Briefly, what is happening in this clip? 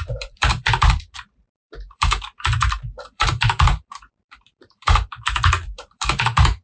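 Typing on a computer keyboard: quick keystrokes in short bursts, with brief pauses between them.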